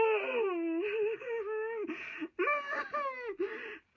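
A person's high, strained puppet voice wailing and moaning without words: a long wail that slides down in pitch at the start, then after a short break about two and a half seconds in, another falling wail.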